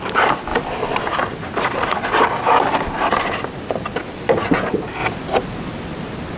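Cardboard collector box and plastic blister pack being handled as a boxed figurine is slid out: scattered rustles and scrapes with light knocks, the sharpest about four seconds in.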